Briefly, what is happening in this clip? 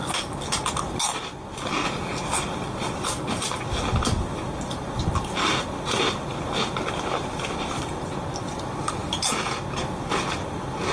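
Crunching of baked prawn crackers, Calbee Kappa Ebisen, being chewed: irregular crisp cracks and crackles, with a few louder crunches.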